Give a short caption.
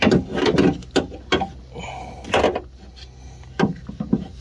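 A metal window regulator and motor assembly being worked into a car door's inner panel: irregular clunks, knocks and rattles of metal against the door shell, coming in short clusters.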